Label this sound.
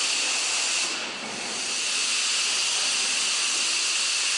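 laser welding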